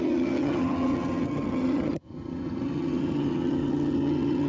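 Kawasaki Ninja 300 parallel-twin engine running under the rider while cruising. The engine note falls during the first second as the revs drop, then holds steady. The sound cuts out sharply for a moment about two seconds in.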